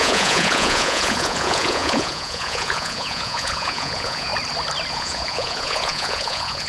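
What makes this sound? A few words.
stream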